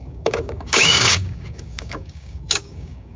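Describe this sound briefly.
DeWalt cordless drill with a 5/16 socket spinning in four short runs, its motor whine rising and falling in pitch each time, as it backs out the bolts holding the plastic airbox on a Briggs & Stratton mower engine. Small clicks and clinks of bolts and parts come between the runs.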